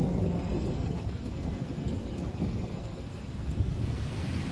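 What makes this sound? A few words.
thunderstorm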